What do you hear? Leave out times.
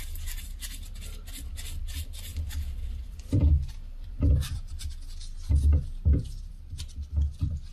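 Hand-tool work on a Bosch K-Jetronic fuel distributor on a wooden bench: scraping and many small clicks as a wrench works the top nut and parts are handled.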